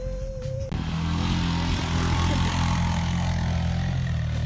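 A small engine running at a steady speed, cutting in abruptly about a second in.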